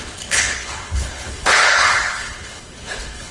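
Two sharp smacks about a second apart, the second much louder and ringing out briefly in a large room.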